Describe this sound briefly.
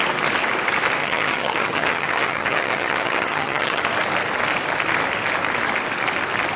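Members of parliament applauding, with many hands clapping in a steady, sustained round of applause.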